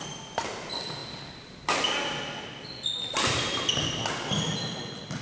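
Badminton doubles rally on a hardwood gym floor: several sharp racket hits on the shuttlecock, each followed by a hall echo, with short high squeaks from sneakers.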